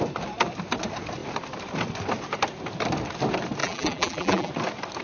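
A school of matrinchã fish leaping and falling back onto the river surface, a dense, irregular patter of many small splashes and knocks.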